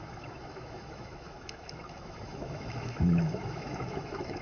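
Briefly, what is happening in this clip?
Scuba breathing through a regulator heard underwater.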